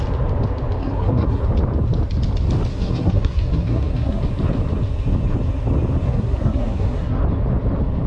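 Trek Marlin 7 mountain bike riding at speed on cracked concrete road: steady rush of wind over the microphone and tyre rumble, with a quick run of even clicks through the middle that stops near the end.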